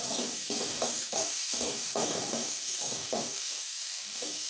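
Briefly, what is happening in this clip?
Chopped onions sizzling in hot oil in an aluminium kadai as they are sautéed for a tempering with mustard seeds and urad dal. A steel slotted spoon scrapes and stirs them in frequent short strokes.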